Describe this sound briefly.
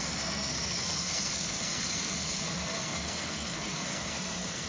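Several Embraer A-29 Super Tucanos' Pratt & Whitney PT6A turboprop engines running on the ground, a steady propeller-and-turbine drone with a strong low hum that holds without change.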